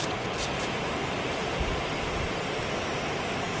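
Steady outdoor background noise with a low rumble, and a faint high chirp repeating about every two-thirds of a second.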